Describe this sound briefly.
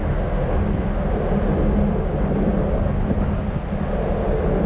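A large ferry's engines running in a steady low drone while the ship turns away from the pier.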